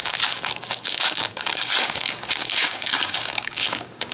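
Crinkling and crackling of a trading-card pack's wrapper as it is handled and opened, stopping near the end.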